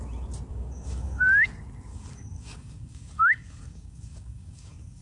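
Two short rising whistles, about two seconds apart, from a person whistling to call a dog.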